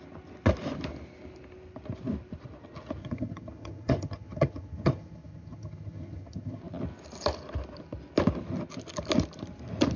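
Hands handling a cardboard webcam box and working at the tape that holds it shut: irregular taps and knocks on the cardboard, with a brief scraping rasp about six and a half seconds in.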